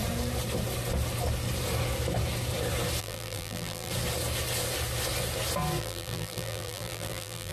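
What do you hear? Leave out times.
Chopped onions frying and browning in a stainless steel pot, sizzling steadily while a wooden slotted spatula stirs and scrapes through them. Scattered light knocks of the spatula against the pot sound throughout.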